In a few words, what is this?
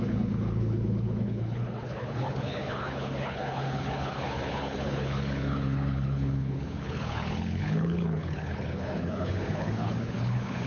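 car engine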